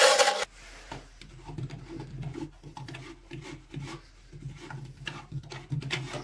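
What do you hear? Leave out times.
Wood lathe spinning with a gouge cutting the turning wood.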